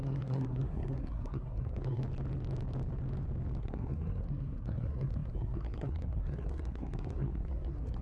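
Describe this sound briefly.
Atlas V 551 rocket at liftoff and ascent, its RD-180 main engine and five solid rocket boosters making a very loud, steady rumble with crackling.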